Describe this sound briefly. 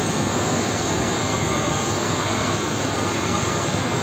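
Steady low drone of heavy diesel engines with a hiss over it, level and unchanging.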